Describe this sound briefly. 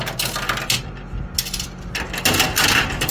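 10-peso coins clinking and clattering inside a coin pusher arcade machine, in many irregular metallic clicks, as coins are dropped in and jostle on the moving pusher shelf. A steady low machine hum runs underneath.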